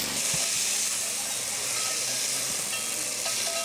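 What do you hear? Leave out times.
Electric sheep-shearing machines running, with a steady high hiss.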